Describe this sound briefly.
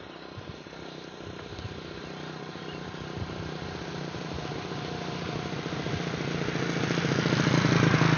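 A motorcycle approaching.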